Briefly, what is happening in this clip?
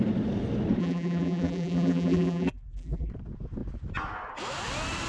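Bobcat E42 mini excavator's diesel engine running steadily under hydraulic work, heard from inside the cab.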